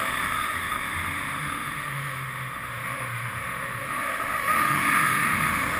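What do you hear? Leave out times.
Snowmobile engine running under way along a trail.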